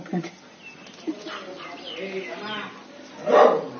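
A single short, loud bark about three and a half seconds in, after faint voices in the background.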